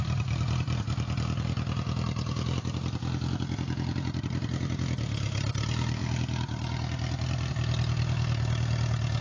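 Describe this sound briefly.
K-series-swapped Honda Civic wagon's engine running steadily at low revs as the car creeps slowly away.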